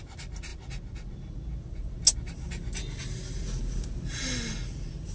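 Shih Tzu panting quickly in short, rapid breaths. A single sharp click sounds about two seconds in.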